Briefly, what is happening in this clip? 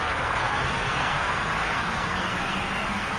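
Steady outdoor background hiss with a few faint high chirps.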